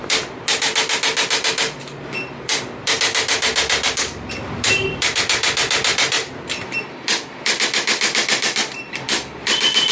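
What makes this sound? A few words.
percussion instrument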